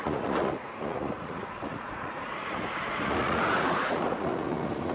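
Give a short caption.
Wind buffeting the microphone over road noise from a moving vehicle, a loud rushing sound that rises and falls in several swells.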